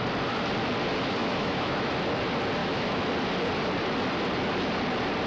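Tunnel car wash in operation: water spraying onto a car while spinning foam wash brushes work along its sides, over the steady running of the wash machinery. The noise is loud and constant throughout.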